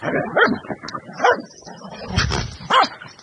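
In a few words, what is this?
dog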